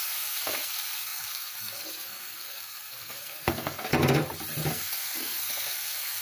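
Chopped onions sizzling in hot oil in a kadai, stirred with a wooden spatula. A louder knocking scrape comes about three and a half seconds in.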